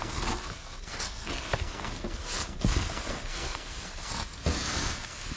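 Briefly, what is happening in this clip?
Rummaging through trash in a dumpster: steady rustling and crinkling of bags and cardboard, broken by irregular knocks and clatters as items are moved.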